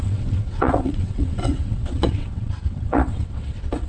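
Ceramic plates being lifted and set back down on a table as they are shuffled: about five knocks and clatters, roughly one a second.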